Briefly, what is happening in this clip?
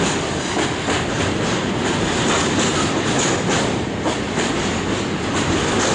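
Container freight wagons rolling past, their wheels clattering in quick irregular clicks over rail joints and points, with a steady rumble of the passing train.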